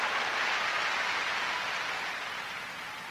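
Congregation applauding, the clapping dying away gradually.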